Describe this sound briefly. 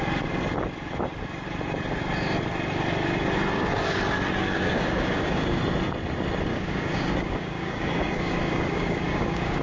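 Engine and road noise from a moving vehicle, steady and continuous.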